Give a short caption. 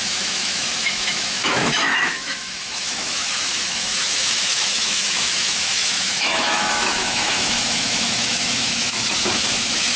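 Stir-fry vegetables sizzling steadily in a hot wok, with a spatula scraping and stirring through them and a few louder clatters.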